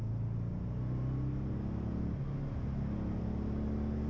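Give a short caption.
1971 VW Beetle's 1600 dual-port air-cooled flat-four engine heard from inside the cabin, pulling hard through an autocross run.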